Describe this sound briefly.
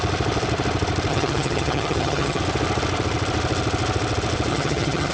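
ATV engine idling steadily, heard close up from its front rack, with an even, rapid pulse.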